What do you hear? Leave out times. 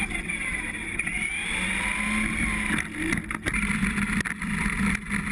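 Onboard sound of a Traxxas Slash 2WD radio-controlled short-course truck driving.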